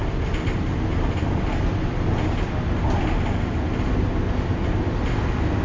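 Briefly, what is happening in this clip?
Ikarus 435 articulated bus driving, heard from inside the cabin: its diesel engine running steadily along with road noise, and scattered rattles from the body.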